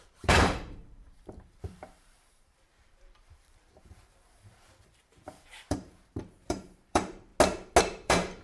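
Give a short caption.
Rubber mallet striking the aluminium crankcase of a 1964 Norton Atlas engine to knock the case halves apart.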